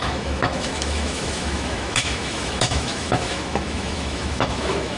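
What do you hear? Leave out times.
Large butcher's cleaver chopping goat meat into chunks on a wooden chopping block: a string of sharp chops at an uneven pace.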